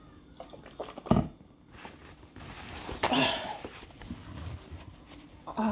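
Drinking from a plastic water bottle with faint small clicks, then a sharp thump about a second in. Paper towel rustles for a couple of seconds as a sheet is pulled off, and near the end a short hummed voice sound comes through the towel held to the mouth.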